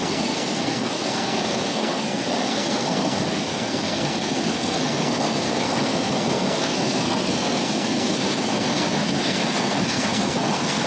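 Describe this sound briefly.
Passenger coaches of an Indian Railways express train running past close by at speed: a loud, steady noise of the wheels on the rails.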